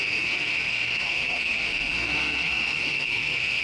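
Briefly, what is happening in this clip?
Crickets chirping in a steady, continuous high-pitched night chorus.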